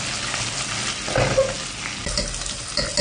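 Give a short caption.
Breaded mushrooms deep-frying in hot oil in a pot: a faint, steady sizzle.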